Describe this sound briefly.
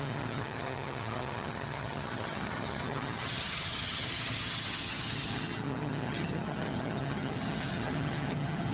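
Two doubleheaded steam locomotives, a small 1924 H.K. Porter coal-burner and a larger engine, working hard under heavy throttle with quick, regular exhaust chuffs from their stacks.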